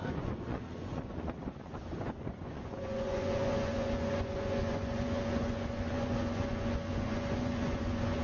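70 hp Yamaha outboard driving a 21-foot plywood panga at a moderate cruise, with wind buffeting the microphone and water rushing past the hull. About three seconds in the buffeting eases and the engine settles into a steady hum.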